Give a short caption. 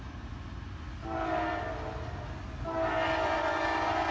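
Approaching Norfolk Southern freight locomotive's multi-chime air horn.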